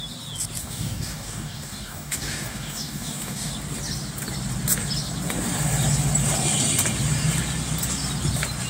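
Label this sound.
vehicle engine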